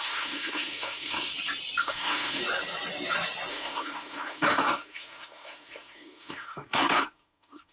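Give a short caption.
Kitchen tap running into the sink while a strainer is rinsed, with a few knocks of the strainer against the sink.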